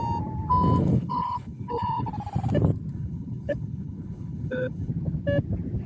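Paragliding variometer beeping over wind rush: a quick string of short beeps near one pitch, stepping up and down, that thins to a few isolated beeps about halfway through. The beeps are the vario's climb tone, a sign the glider is rising in lift.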